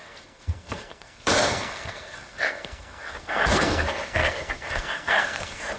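Bread dough being slapped and thumped down on a granite countertop during kneading, a handful of irregular thuds, the loudest about a second in.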